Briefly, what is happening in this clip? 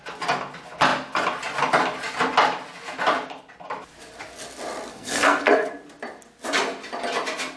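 Brushes scrubbing the inside of a 1976 Mazda Cosmo's old steel fuel tank: fast, uneven scraping and rattling strokes as the brush and its handle knock against the sheet-metal walls and the filler and sender openings, to loosen dirt left after the cleaner soak.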